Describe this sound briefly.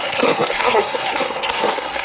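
A dog running through shallow water, its paws splashing in quick, irregular slaps.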